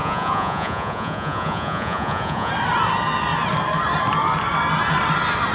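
Many spectators' voices shouting and cheering at a soccer match, swelling louder about halfway through as play reaches the goalmouth.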